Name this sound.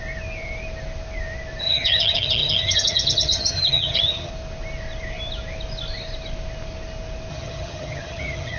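songbird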